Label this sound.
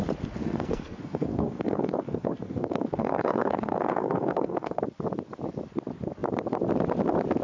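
boat engine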